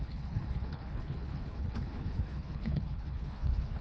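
Steady low rumble of wind buffeting the microphone, with a boat's engine running underneath and a few faint clicks.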